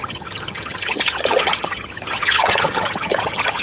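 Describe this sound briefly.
Hands squelching and splashing through soft wet mud and shallow muddy water, feeling about for fish. It comes in irregular bursts of wet crackling and sloshing with quieter pauses between.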